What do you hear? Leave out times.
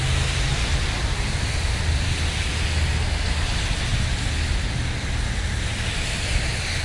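Car driving along a city road, heard from inside the cabin: a steady low rumble of engine and road with an even tyre hiss over it.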